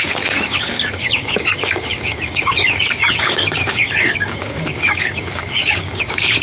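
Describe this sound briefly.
A flock of young chickens peeping and cheeping, many short chirps overlapping, over a steady high-pitched ringing.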